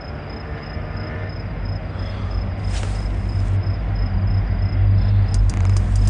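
Crickets chirping in an even pulse at night, over a low hum that swells gradually louder. A short hiss about three seconds in and a few sharp clicks near the end.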